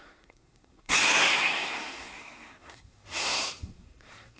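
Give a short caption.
A man breathing hard and forcefully through heavy kettlebell clean-and-press reps with a 28 kg kettlebell.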